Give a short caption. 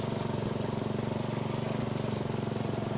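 Engine of a small off-road vehicle running under way, loud and continuous.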